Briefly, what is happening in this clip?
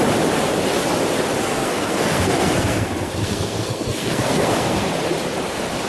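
Ocean surf.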